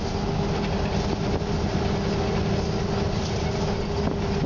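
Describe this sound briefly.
Volvo B9TL double-decker bus under way, heard from inside the saloon.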